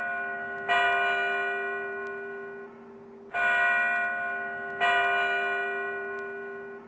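A single church bell tolling, struck three times at uneven intervals. Each stroke rings on and slowly fades into the next.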